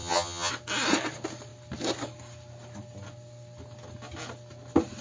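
Styrofoam packing being pulled off a boxed juicer: scraping, squeaking and rustling of foam and plastic wrap for the first couple of seconds, quieter handling after that, then a single sharp knock about five seconds in.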